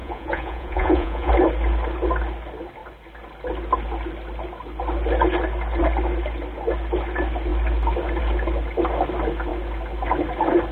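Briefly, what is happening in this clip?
Water splashing and gurgling along the stern and rudder of a Goat Island Skiff sailing dinghy under way, in small irregular spatters.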